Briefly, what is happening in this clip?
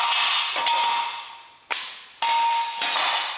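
Rusty steel truck frame from a 1968 Datsun 520 clanking and scraping against metal as it is shifted and set onto a steel welding table.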